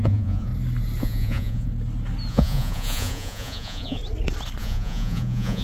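Scattered light knocks and scrapes of hands working loose soil and setting hollow concrete blocks.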